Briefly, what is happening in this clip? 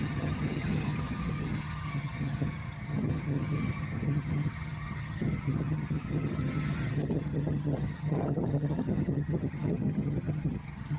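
Small Honda motorcycle's engine running as it is ridden along, with irregular wind buffeting on the microphone.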